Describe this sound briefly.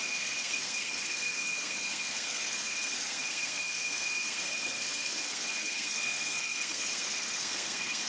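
Seafood high-pressure-processing line machinery running with a loud, steady hiss and a constant high-pitched whine.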